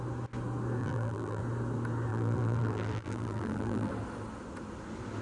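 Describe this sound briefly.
Indian Railways electric locomotive approaching with its train: a steady low hum over a rumbling haze that swells and eases, cut by three very short dropouts.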